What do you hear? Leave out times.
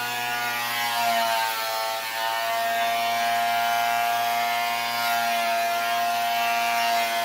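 WEN benchtop thickness planer cutting a pine board: the motor runs steadily at a lowered, loaded pitch while the board feeds through the cutterhead.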